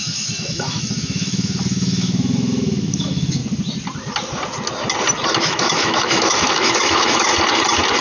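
Single-cylinder diesel engine of a công nông two-wheel tractor running. It is slow and low at first, then from about halfway it runs louder and faster with a rapid clatter as it is revved up.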